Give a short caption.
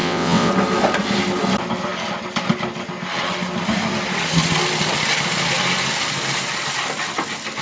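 Electric drum concrete mixer running, with concrete and gravel churning and rattling in the turning drum over a steady motor hum.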